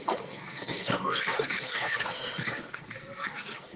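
Textbook pages being turned by hand: a series of faint paper rustles and light ticks, dying down near the end.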